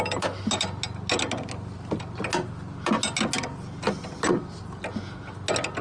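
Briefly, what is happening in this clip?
Ratchet wrench clicking in short, irregular runs as it tightens the nut on the upper shock stud of a Bilstein front coilover.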